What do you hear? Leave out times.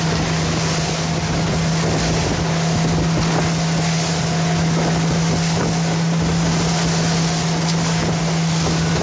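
Motorboat running at speed offshore: a steady engine drone under loud wind buffeting on the microphone and the rush of water and spray off the hull.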